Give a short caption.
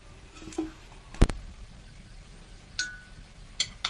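Glazed clay cooking pot being handled on the bricks of a wood-fired hearth: scattered light ceramic clinks and scrapes, some briefly ringing.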